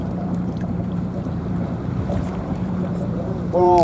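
Steady low hum of a running motor under a haze of outdoor wind and water noise. A man's voice starts near the end.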